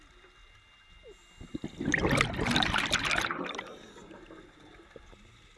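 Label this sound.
scuba regulator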